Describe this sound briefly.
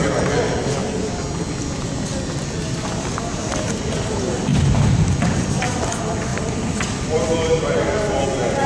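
Indistinct voices echoing in a gymnasium.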